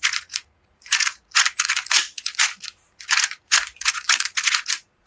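Plastic 3x3 speed cube being turned fast with fingertricks: rapid clacking clicks of its layers snapping round, in quick runs of several turns with brief pauses between.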